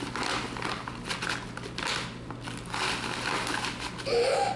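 Plastic bag of Bisquick baking mix crinkling and rustling as it is tipped and shaken into a mixing bowl, adding more mix to cookie dough.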